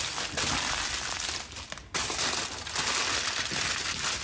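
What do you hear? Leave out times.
Aluminium foil crinkling and crackling as hands fold and roll it tightly into a parcel.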